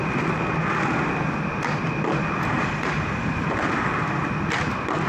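Inline skate wheels rolling on pavement, a steady rolling noise broken by about six sharp clacks over the last four seconds. A steady hum with a thin high whine runs underneath.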